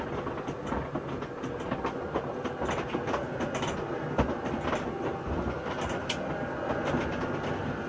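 Motorized garage door closing: the door runs steadily along its tracks with a continuous rattle and clatter, set going by the Piface relay pressing the door remote.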